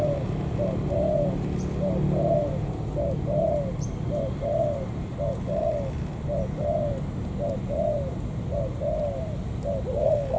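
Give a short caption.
Spotted doves cooing.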